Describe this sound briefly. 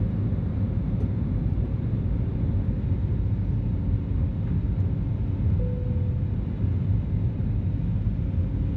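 Cabin noise inside an Airbus A320neo at takeoff power: a loud, steady rumble of the turbofan engines and airflow through the takeoff run, lift-off and initial climb.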